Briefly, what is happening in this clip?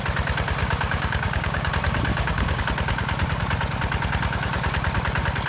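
HINOTA HG Gold 155 DI walking tractor's single-cylinder diesel engine running steadily under load, a rapid even chugging, as it pulls a disc plow through dry soil.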